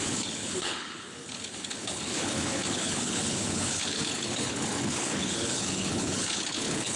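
Intermec AMF-300 brine injector running, with a steady hiss of brine spray and light mechanical clatter from the needle head. One sharp knock a little over half a second in.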